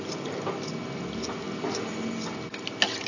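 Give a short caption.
Juice being poured into a glass jar mug.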